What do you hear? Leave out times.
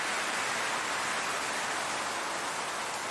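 Wind blowing through tall grass.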